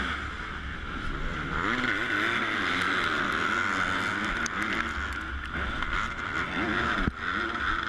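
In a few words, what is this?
motocross bike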